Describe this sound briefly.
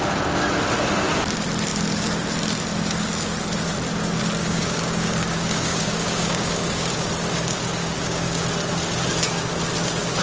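Heavy diesel farm machinery running steadily.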